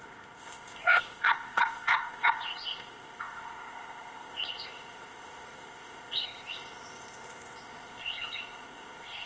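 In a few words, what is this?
turkey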